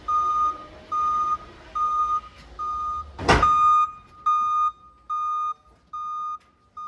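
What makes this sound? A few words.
reversing alarm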